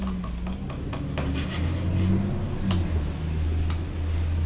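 Rapid, even ticking, about four ticks a second, that stops about one and a half seconds in, followed by two single sharp clicks about a second apart over a low steady hum.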